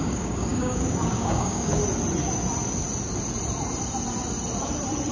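A Tokaido Shinkansen bullet train pulling into the platform: a steady low rumble with a high hiss over it, and faint voices in the background.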